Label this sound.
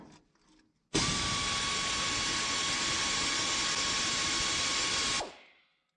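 air ratchet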